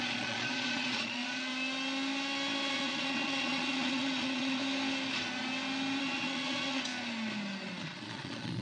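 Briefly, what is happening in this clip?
Electric mixer grinder running with a steady whine as it grinds soaked urad dal with water into fine idli-dosa batter.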